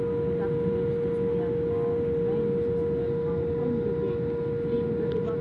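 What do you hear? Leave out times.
Cabin noise inside a Boeing 787 rolling on the ground with its engines at low power: a steady low rumble with a constant mid-pitched whine that neither rises nor falls.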